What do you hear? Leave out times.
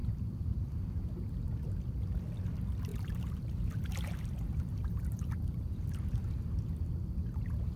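Small lake waves lapping and splashing against shoreline rocks and pebbles in irregular little splashes, over a steady low rumble of wind on the microphone.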